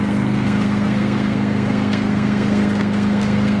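A steady low hum of several fixed tones with a constant hiss over it, unchanging throughout.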